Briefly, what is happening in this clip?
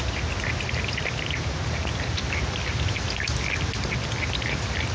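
Cat lapping water from a bowl: a quick, continuous run of small wet clicks and splashes from its tongue.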